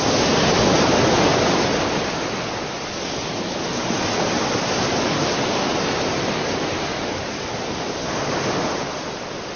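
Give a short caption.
Small waves breaking and washing up a sandy beach.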